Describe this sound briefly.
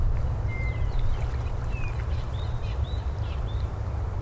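Riverside ambience: a low, uneven rumble of wind on the microphone under a faint hiss.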